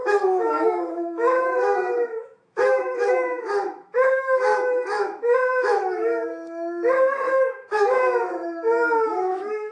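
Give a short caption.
Two basset hounds howling together, their long wavering bays overlapping.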